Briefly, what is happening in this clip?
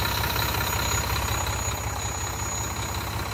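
A Volvo semi truck's diesel engine idling steadily, heard close up in the open engine bay, with a fast, even low rumble and a thin high whine over it.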